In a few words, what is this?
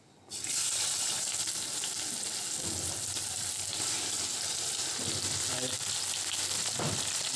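frying onions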